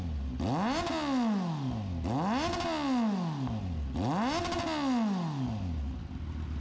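Kawasaki Z900 inline-four revved four times through its freshly fitted Orion 61 mm shorty exhaust and 61 mm mid-link. Each throttle blip rises quickly in pitch and falls away slowly, and the engine settles to a steady idle about six seconds in.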